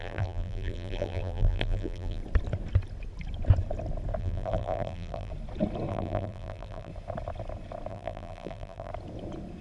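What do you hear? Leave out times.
Muffled underwater water noise, picked up by a camera filming below the surface: a steady low wash with gurgling and sloshing that swells and fades.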